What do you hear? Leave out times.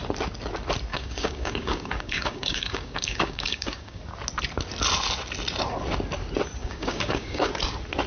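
Close-miked eating by hand: chewing and crunching of fried food, with many short sharp crunches throughout.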